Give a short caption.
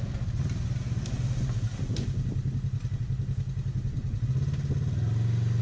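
Polaris RZR XP 1000 side-by-side's engine running hard under load as it pulls a stuck pickup on a tow line, revving up in several surges with lulls between.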